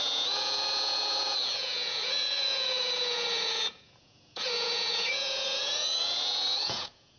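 Cordless DeWalt drill running a boring cutter through a valve guide in a BMW S50 aluminium cylinder head, boring it out for a new guide liner. The motor whines, rising and falling in pitch with the trigger. It stops twice for a moment, once about three and a half seconds in and again about six and a half seconds in, then starts again.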